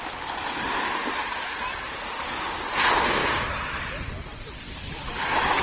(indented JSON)
{
  "title": "Ulupınar Mahallesi, Çıralı Yolu, Kemer/Antalya, Turkey - Walking to the shore",
  "date": "2017-07-25 17:20:00",
  "description": "walking to the sea shore in the afternoon, sounds of waves, stones and people",
  "latitude": "36.40",
  "longitude": "30.48",
  "altitude": "6",
  "timezone": "Europe/Istanbul"
}